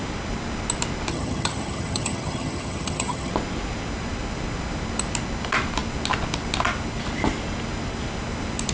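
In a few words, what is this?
computer keyboard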